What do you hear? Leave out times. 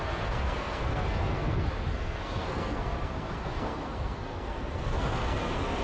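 Ocean surf washing and breaking at the water's edge, swelling louder now and then, with wind noise on the microphone.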